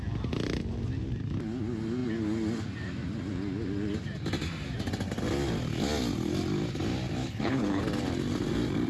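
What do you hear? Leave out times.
Motocross sidecar outfits racing through a dirt corner, several engines revving and accelerating one after another, their pitch rising and falling as each outfit passes.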